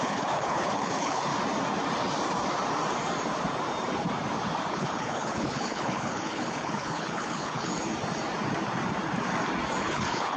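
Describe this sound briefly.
Boeing 787-9's twin turbofan engines running at low power as the airliner rolls along the runway after landing.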